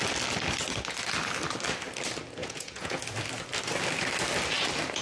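Food packaging crinkling and rustling close to the microphone as it is handled: dense, irregular crackles, loudest at the start.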